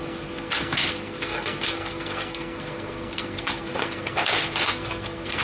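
Gloved hands unmoulding solid lotion bars from a flexible silicone mould: scattered soft clicks, taps and rustles as the mould is flexed and the bars are pushed out and set down, over a faint steady hum.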